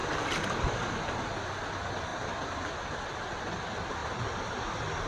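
Steady rush of a shallow river flowing over rocks, with a couple of small splashes in the first second.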